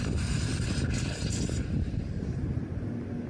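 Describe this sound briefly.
Hot metal castings quenched in a plastic tub of water: hissing and sizzling.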